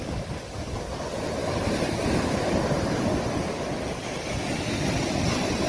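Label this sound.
ocean waves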